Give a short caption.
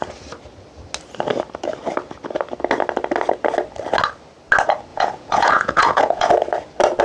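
Fingernails tapping quickly on the lid of a round cosmetic jar, in bursts of rapid taps with short pauses between them.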